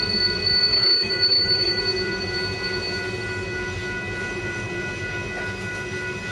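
Railroad tank cars rolling past over the rails with a steady rumble, and a high wheel squeal that fades out about halfway through.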